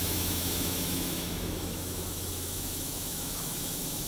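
Automatic car wash spraying water onto the car, heard from inside the cabin: a steady hiss over a low hum, the hiss swelling briefly about one and a half seconds in.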